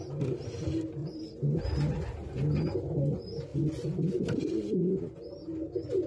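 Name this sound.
pigeon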